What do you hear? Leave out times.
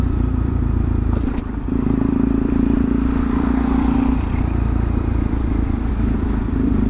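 Bajaj Pulsar NS200's single-cylinder engine running through a replica Akrapovič full exhaust system, heard from the rider's seat.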